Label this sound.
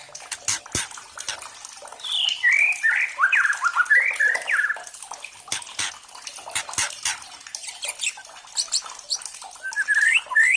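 songbird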